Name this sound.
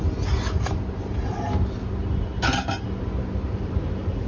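utensils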